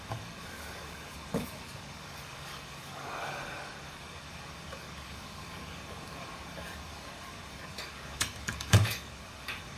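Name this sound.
nail gun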